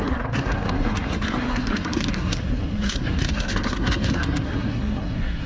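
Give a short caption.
Mountain bike running down a dirt trail at speed: a steady rush of wind and tyre noise with a faint hum, broken by frequent sharp clicks and rattles from the bike.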